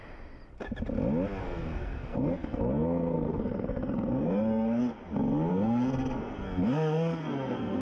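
Enduro dirt bike engine revved in short bursts, its pitch sweeping up and dropping back over and over, about once a second. It is the sound of a rider trying to power a wedged bike free.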